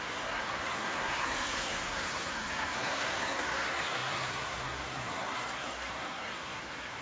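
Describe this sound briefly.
Road traffic.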